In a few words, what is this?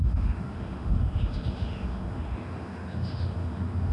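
bird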